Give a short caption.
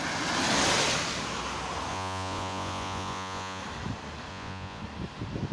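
Cars passing one at a time on a wet road, their tyres hissing on the wet asphalt. Each pass swells and fades.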